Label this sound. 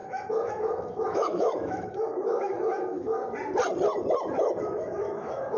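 dogs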